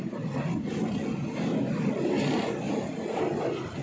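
Diesel passenger train running at speed, heard from on board: a loud, steady rumble of wheels on the rails and the engine.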